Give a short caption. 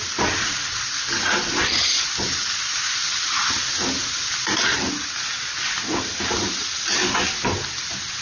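Slotted metal spatula stirring and scraping a mashed potato and onion filling in a metal frying pan, with oil sizzling steadily underneath.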